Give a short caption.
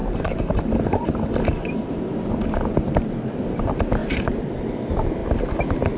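Fishing magnet being dragged across the riverbed: a continuous scraping rumble with many small clicks and knocks.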